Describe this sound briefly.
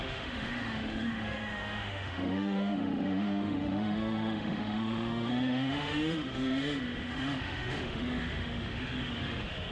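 KTM 125 SX two-stroke single-cylinder motocross bike being ridden hard, its engine revs climbing and falling over and over with the throttle.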